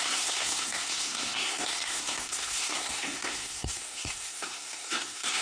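Raw potato sticks sizzling in hot oil in a steel kadai, just added to start frying; the sizzle eases a little as it settles. Two soft knocks come a little past halfway.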